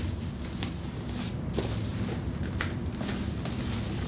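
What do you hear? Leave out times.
Plastic wrapping being cut and pulled off a parcel: irregular crinkling and rustling of the plastic bag and packing tape.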